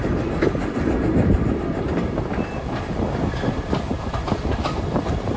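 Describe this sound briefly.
Heritage railway coaches running along the track, heard from an open coach window.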